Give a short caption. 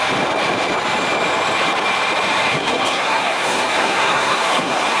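Ex-JNR diesel railcar under way, heard at an open side window: its diesel engine running steadily with wheel and rail noise, a faint whine in it and a few light clicks from the track.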